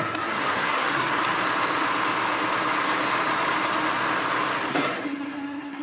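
Boye & Emmes 16-inch engine lathe with a 5 HP motor started up: the geared headstock comes on suddenly and runs with a steady mechanical noise while the chuck spins. About five seconds in the noise drops away, leaving a steady motor hum, as the spindle is taken out of drive with the headstock lever. A click comes near the end.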